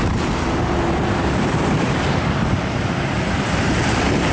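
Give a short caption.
Heavy diesel trucks passing close on a highway, with engine and tyre noise making a loud, steady rumble.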